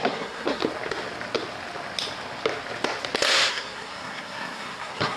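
Chicken pieces sizzling in a pot over a gas flame, with scattered sharp crackles and pops and a brief louder hiss about three and a half seconds in.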